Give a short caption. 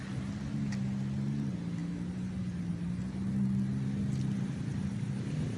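A motor engine running with a steady low hum, its pitch shifting slightly a couple of times.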